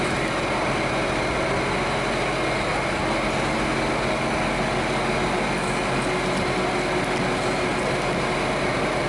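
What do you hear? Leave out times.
Automatic bottling line running: conveyors, a bottle labeler and an eight-head pump filler make a loud, steady mechanical hum and hiss.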